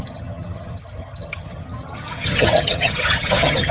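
Hands sloshing and splashing leafy greens in a stainless steel bowl of water to wash them, starting about halfway in after a quiet stretch.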